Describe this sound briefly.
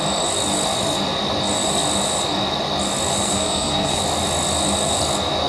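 Night insect chorus.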